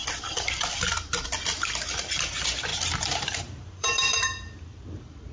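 A kitchen utensil rattling and scraping quickly against a mixing bowl for about four seconds, then a single ringing clink of metal or glass.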